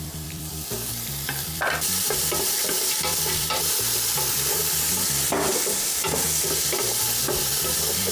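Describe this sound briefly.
Sliced onions sizzling in hot oil in a stainless-steel stockpot, stirred with a wooden spoon.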